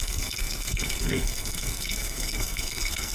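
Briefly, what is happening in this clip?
Underwater ambience heard through a diving camera's housing: a steady, fine crackling hiss with scattered sharp clicks.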